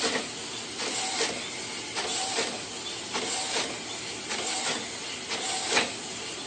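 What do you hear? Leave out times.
Desktop printer printing.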